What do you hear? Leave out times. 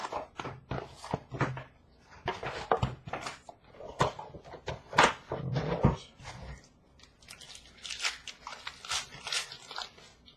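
Trading card packs being handled and torn open.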